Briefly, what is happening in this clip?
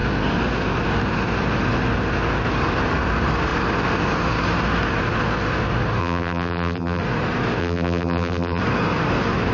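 A 130 hp four-wheel-drive farm tractor's Dong Fang Hong engine running steadily as the tractor drives and manoeuvres.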